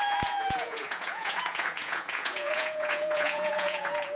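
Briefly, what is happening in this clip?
Audience clapping and cheering, with two long held whoops from the crowd.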